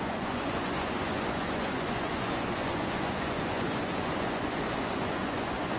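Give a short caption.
Loud, steady rushing of floodwater pouring out of the arched outlet tunnel of a reservoir's bellmouth ('plughole') spillway into a stone-walled channel. The reservoir is full and overflowing down the spillway.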